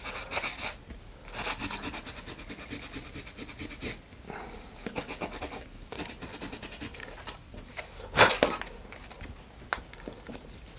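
Hand sanding: a small green plate rubbed back and forth on a sheet of sandpaper, a fast, even rasping in two long stretches, then softer rubbing. One sharp knock about eight and a half seconds in.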